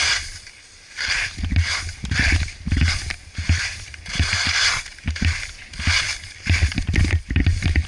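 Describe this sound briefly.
Skis scraping and chattering on snow through a mogul run.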